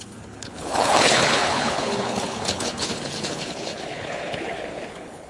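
Metal wheels of an unpowered two-bogie test chassis rolling along 5-inch gauge track after a hand push. A rolling rumble swells about a second in, carries a few light clicks, and fades gradually as the chassis coasts away.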